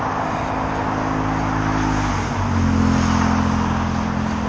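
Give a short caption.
Traffic on the A5 dual carriageway: a steady rush of tyres and passing vehicles.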